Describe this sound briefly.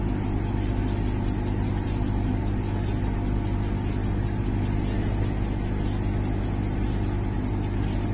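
Mechanical alarm wristwatch ticking.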